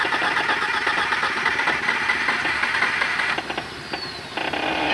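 Jeep Wrangler YJ's engine running at low speed under load while crawling over rocks, with a rapid, even pulsing. The sound drops away a little past three and a half seconds in, then picks up again near the end.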